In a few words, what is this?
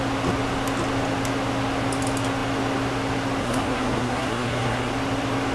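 computer mouse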